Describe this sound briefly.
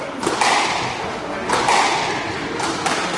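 A squash ball struck by racquets and hitting the court walls and floor: repeated sharp knocks echoing around the court.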